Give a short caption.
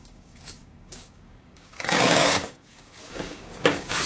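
Cardboard packaging being handled.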